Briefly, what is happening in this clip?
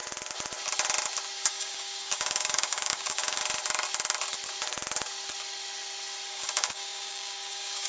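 Hand hammer striking a glowing steel ring over the anvil horn.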